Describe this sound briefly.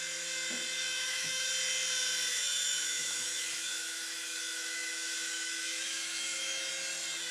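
Jamara EC135 DRF, a small electric indoor RC helicopter, flying: the steady whine of its electric motors and the whir of its rotor blades.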